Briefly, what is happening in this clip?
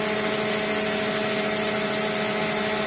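Vertical CNC hobbing machine dry-hobbing a gear with no coolant: a steady machine whine of several held tones over a hiss of cutting.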